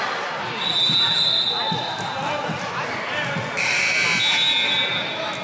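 Referee's whistle blown twice: a shrill blast about half a second in, then a longer, louder one about three and a half seconds in, over gym chatter and voices.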